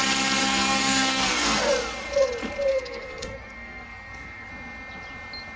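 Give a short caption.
Model glider's folding electric motor spinning its propeller at steady speed with a whine.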